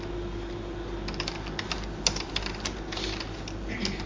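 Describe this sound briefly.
Computer keyboard being typed on: irregular quick runs of keystroke clicks.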